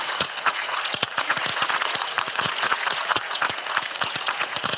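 Many .22 biathlon rifles firing at the shooting range at once: a dense, irregular crackle of sharp shots as a large group of athletes shoots together.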